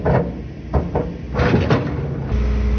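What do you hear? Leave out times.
Large excavator working a pile of broken concrete slabs: irregular knocks and scraping of the bucket and rubble over the running engine.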